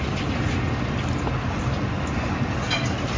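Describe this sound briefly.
Egg-and-starch-coated chicken thigh pieces deep-frying in a wok of hot oil: a steady sizzle over a steady low drone, with a few short sharp pops and clacks as more pieces are dropped in.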